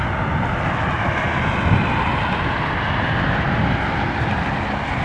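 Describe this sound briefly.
Jet airliner engines running as an aircraft takes off or lands past the microphone: a steady hum of engine tones over a broad rushing noise that shifts as the plane moves. Wind buffets the microphone.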